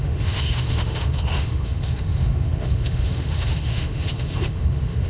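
Paper scraps being handled and slid across a work surface: soft, scattered rustling and brushing, over a steady low hum.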